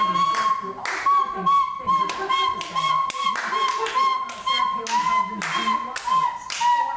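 A child blowing one shrill note on a plastic recorder again and again in short breaths; the note drops slightly about halfway through. Hand claps sound throughout.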